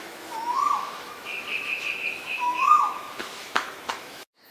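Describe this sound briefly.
Birds calling: a few short rising calls and a quick run of chirps.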